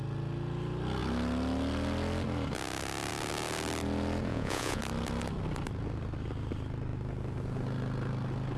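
Harley-Davidson bagger's V-twin engine under way, its pitch rising as it accelerates out of a turn, then running steadily at cruising speed. A short rush of noise and a few clicks come about halfway through.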